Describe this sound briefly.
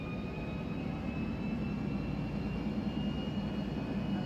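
Voith DIWA 864.3 automatic gearbox of a 2007 MAN Lion's Classic city bus whining under the hum of its MAN E2876 CNG engine, heard from inside the passenger cabin.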